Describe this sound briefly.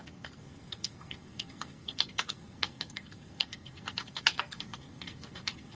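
Typing on a computer keyboard: a quiet, uneven run of keystroke clicks with short pauses between bursts.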